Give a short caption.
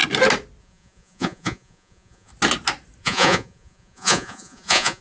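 Push buttons on a Pyle PT-659DU dual cassette deck clicking and clunking as they are pressed over and over, in single clicks and quick clusters.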